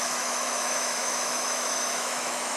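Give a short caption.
Electric heat gun switched on with a click.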